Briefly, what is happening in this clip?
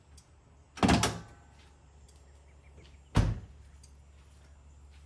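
Car door on a Mazda RX-8 opened and shut.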